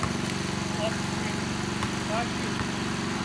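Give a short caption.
A steady low motor hum throughout, with a few sharp thuds of a basketball bouncing on the asphalt driveway and hitting the hoop, and players' voices calling out now and then.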